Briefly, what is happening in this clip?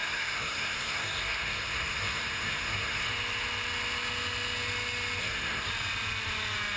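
Onboard sound of a 125cc two-stroke racing kart engine at speed, its pitch climbing on the straights and dropping under braking into the corners.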